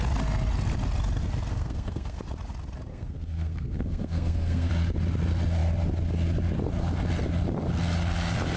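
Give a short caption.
Single-engine light aircraft's piston engine and propeller running, a steady low drone that comes up to full power for the takeoff run on a grass strip.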